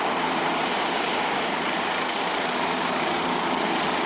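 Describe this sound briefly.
Bell 407GX helicopter running steadily with its main and tail rotors turning, just before lift-off: a constant high turbine whine over the rush of the spinning rotors. Its source is a single Rolls-Royce 250 turboshaft engine.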